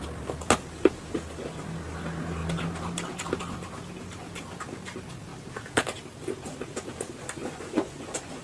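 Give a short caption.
Biting into and chewing a piece of raw green vegetable: faint, irregular crunching clicks throughout, with a few sharper crunches.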